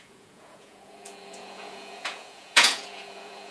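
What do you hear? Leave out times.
Plastic retaining clips of an Asus Eee PC netbook keyboard snapping loose as the keyboard is pried up with a thin tool.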